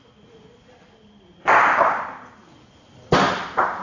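Bocce balls knocking hard on a court: a loud sharp clack about one and a half seconds in that rings briefly, then two more hard knocks close together near the end, as a thrown ball hits a ball lying by the jack and knocks it away.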